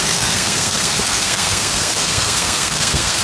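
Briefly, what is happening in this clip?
Torrential rain pouring onto a paved street and pavement in a steady, loud hiss.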